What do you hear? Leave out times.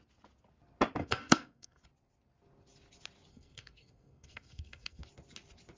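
Wooden toy parts being handled and fitted together by hand: irregular clicks, taps and wood-on-wood rubbing as gears, dowel shafts and body pieces are pushed into place, with a few sharper knocks.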